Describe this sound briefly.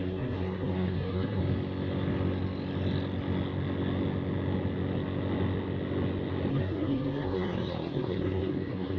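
Engine of a moving road vehicle heard on board, running steadily at cruising speed with road and wind noise.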